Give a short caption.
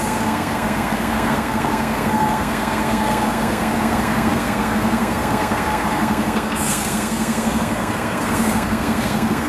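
THW heavy diesel trucks of a convoy driving past, engines running.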